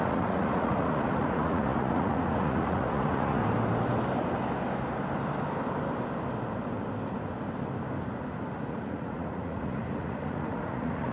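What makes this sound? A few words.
streetcar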